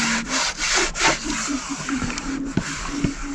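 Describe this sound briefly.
A pan being scrubbed by hand: quick, irregular rough rubbing strokes against its surface.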